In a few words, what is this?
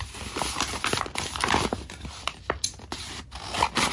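paper packaging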